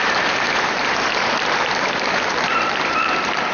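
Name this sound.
applause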